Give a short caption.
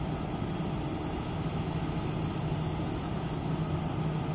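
Airbus A320 jet engines running steadily at low power: a continuous rush with a thin high whine over it and a low hum underneath.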